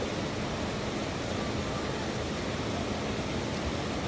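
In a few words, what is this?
coffee grinder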